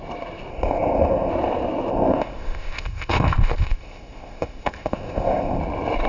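Skateboard wheels rolling over concrete, a steady rumble dulled by the camera's waterproof housing. About halfway through the rolling drops out and there is a loud clattering knock of the board, then the rolling starts again.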